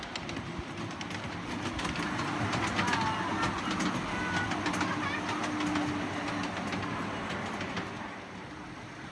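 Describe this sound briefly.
Miniature railway train running along its track, a steady rumble and rattle, with people's voices mixed in.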